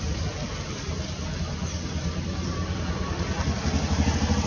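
An engine idling: a steady low rumble with a fast, even pulse, growing louder about three and a half seconds in.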